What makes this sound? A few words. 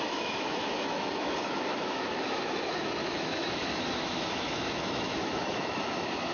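freight train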